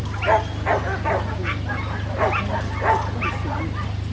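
A dog barking repeatedly in short, sharp barks at uneven intervals, over a steady low hum.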